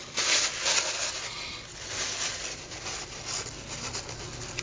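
Paper towel rustling and crinkling as hands handle it and wipe the outside of a plastic mould tub, in soft irregular scuffs.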